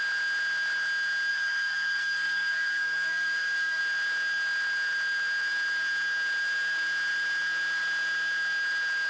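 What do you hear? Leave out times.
Electric motor and propeller of an FPV model aircraft, heard from the camera on board: a loud, steady high-pitched whine that holds one pitch, over a constant hiss.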